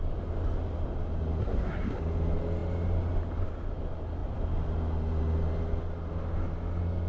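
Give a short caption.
Kawasaki Ninja 1000SX inline-four engine running at a steady cruise, picked up by a helmet microphone over a heavy low rumble of wind and road noise. The engine's steady hum fades briefly a few times.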